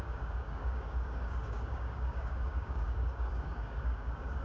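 Steady low rumble of a moving Amtrak Vermonter passenger train, heard from inside the car: wheels and running gear rolling on the track at speed.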